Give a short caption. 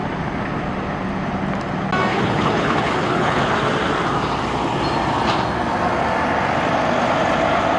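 Volvo heavy-haulage truck's diesel engine running as the tractor unit pulls its trailer away, with tyre and road noise.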